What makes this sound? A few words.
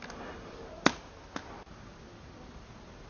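bread handling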